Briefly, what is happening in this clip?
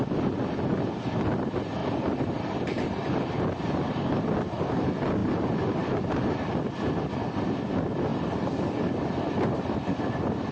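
Two express trains crossing at speed, heard from the open doorway of one: a loud, steady rush of wind and wheel-on-rail noise as the other train's electric locomotive and coaches run past close alongside, with scattered clicks.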